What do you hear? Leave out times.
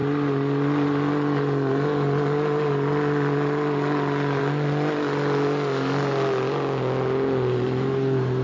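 2011 Dodge pickup's diesel engine run hard at steady high revs while dragging a weight sled.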